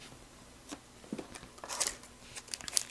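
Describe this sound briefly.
Trading-card booster pack wrapper crinkling and tearing as it is handled and ripped open at the top.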